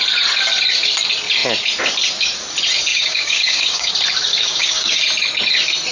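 Insects chirping in a dense, steady high-pitched chorus that pulses rapidly.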